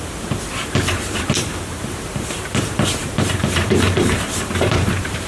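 Chalk on a blackboard as words are written: a string of short, irregular taps and scratches.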